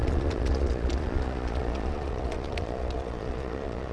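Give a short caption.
Jet airliner engine noise fading away into a low rumble, over steady rain with many scattered light ticks of raindrops.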